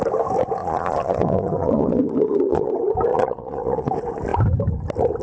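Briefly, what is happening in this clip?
A pod of dolphins heard underwater: a dense chatter of clicks and wavering squeaks and whistles, with gurgling water.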